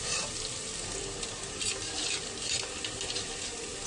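Garlic, ginger and onion paste frying in hot oil in a steel pressure cooker, with a steady sizzle and a few light scrapes of a steel spoon against the pot.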